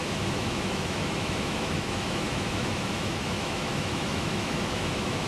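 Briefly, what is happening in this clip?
Steady rushing noise on the flight deck of an MD-11F freighter standing at the stand. It is an even, unchanging hiss and hum, heaviest in the low range.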